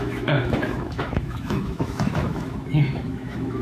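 A few light knocks and clicks over a steady low hum, with a brief exclamation of "oh" about half a second in.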